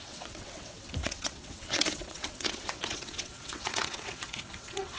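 Gift wrapping crinkling and tearing faintly as a present is unwrapped by hand, in a stream of small irregular crackles.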